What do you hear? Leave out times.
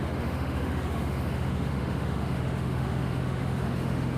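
ET122 diesel railcar under way.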